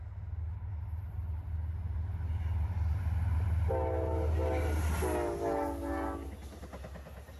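Amtrak GE P32AC-DM diesel locomotive approaching and passing with a loud low rumble. Its horn sounds a chord twice, a short blast about three and a half seconds in and then a longer one. The passenger cars follow with wheel clatter near the end.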